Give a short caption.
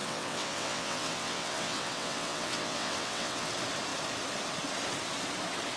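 Mountain stream rushing down a steep stone-lined channel: a steady, even rush of water.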